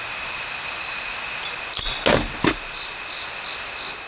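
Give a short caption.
Steady chirring chorus of insects.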